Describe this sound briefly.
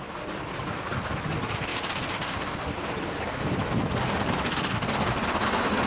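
Rebuilt Bulleid Battle of Britain class Pacific steam locomotive no. 34059 working a train.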